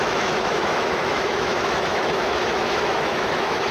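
Freight train of tank wagons rolling along the track, the wheels on the rails making a steady, even noise.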